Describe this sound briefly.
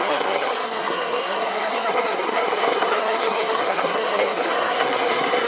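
Ride noise inside a MAN NG 313 articulated city bus: the diesel engine runs steadily.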